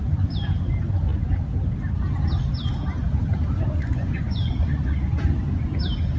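A bird calling repeatedly: each call a short, high whistle that slides down in pitch and then holds briefly, often given in pairs, every one to two seconds. A steady low rumble runs underneath.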